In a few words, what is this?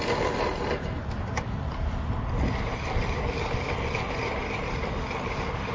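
wind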